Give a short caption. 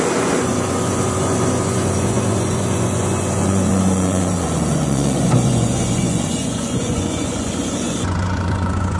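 Wood-Mizer LT70 portable bandsaw mill sawing through a square teak cant, its band blade running with a loud hiss over the engine.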